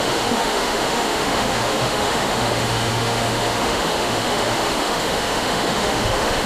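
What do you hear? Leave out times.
Shallow river water rushing and rippling steadily past.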